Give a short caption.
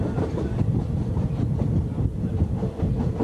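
Thai State Railway passenger train running at speed, heard from aboard: a steady rumble of the wheels on the track with irregular clickety-clack clatter.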